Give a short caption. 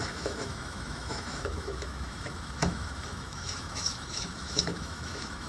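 A small knife blade whittling and chipping a block of wood by hand: irregular small clicks, cracks and short scrapes as chips split off.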